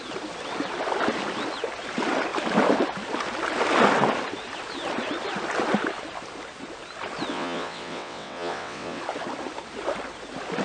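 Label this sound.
lake waves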